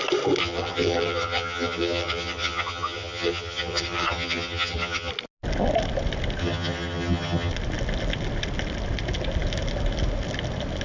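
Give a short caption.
Underwater ambience: a steady hiss crowded with many small clicks and crackles.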